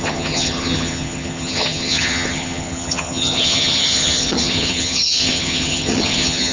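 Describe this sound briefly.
Outdoor ambience with birds calling in the background: series of short, evenly repeated calls.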